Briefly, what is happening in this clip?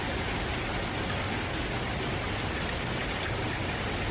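Steady rain from a typhoon passing offshore: an even hiss with faint scattered drop ticks, unchanging throughout.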